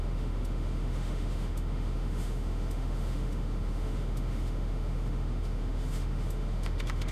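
A steady low engine hum, with a quick run of sharp clicks about six and a half seconds in.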